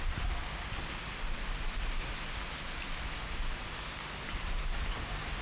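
Blackboard duster rubbing across a chalkboard, faintly, in repeated wiping strokes as chalk is erased.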